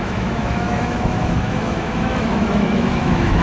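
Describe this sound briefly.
A pack of Junior TKM karts' two-stroke engines buzzing at racing speed.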